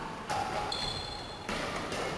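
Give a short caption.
Badminton rally.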